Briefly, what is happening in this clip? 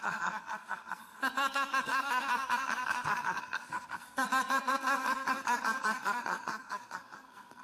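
A woman's voice doing the kuntilanak ghost's rapid 'hihihi' cackling laugh. It comes in five long bouts, each starting loud and fading away.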